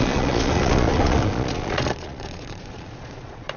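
Car on the move heard from inside the cabin: a steady low engine and road rumble with a couple of sharp clicks, dropping away abruptly a little after one and a half seconds in.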